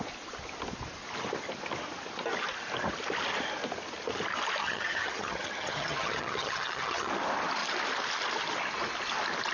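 Water lapping and splashing against a kayak, in short irregular splashes, with a steadier rushing noise setting in about halfway through.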